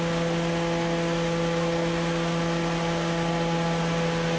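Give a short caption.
Truck-mounted turbine water-mist fan running at steady speed: an even, pitched mechanical drone with a hiss of water spray over it.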